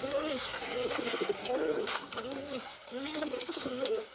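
Pigeon cooing over and over, a steady run of low coos that each rise and fall, about one or two a second.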